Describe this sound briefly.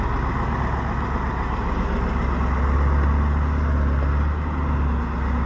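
Heavy diesel engine of an Iveco Magirus logging truck labouring under load as the truck works through deep mud.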